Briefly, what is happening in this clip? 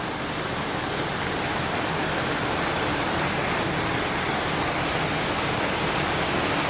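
Steady rush of flowing water.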